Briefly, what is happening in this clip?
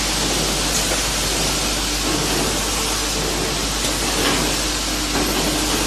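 Steady hiss of a running can filling line, with a few light knocks as empty tinplate cans move onto the conveyor.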